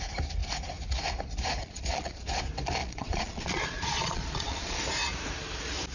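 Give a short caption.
Cranked offset screwdriver working a rusted Phillips screw on a steel base plate: irregular small metallic clicks and scrapes as the tip slips and bites in the screw head.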